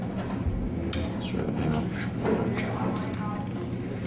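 Room tone in a small room with a steady low hum and faint, indistinct voices in the background. A single sharp click comes about a second in.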